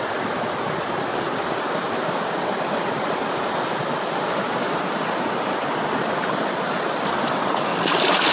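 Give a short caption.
Steady rush of fast, muddy river water running along an undercut sandy bank.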